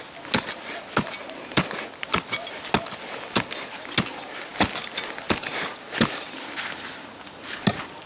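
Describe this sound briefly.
Short-handled shovel digging a narrow pit in root-filled forest soil.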